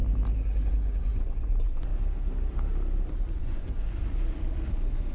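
Steady low rumble of a vehicle driving, heard from inside the cabin: engine and road noise, with a few faint clicks.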